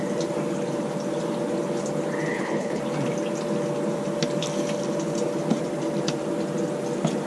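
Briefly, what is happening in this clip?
A steady hum with a watery hiss.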